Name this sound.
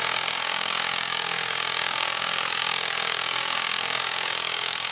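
impact wrench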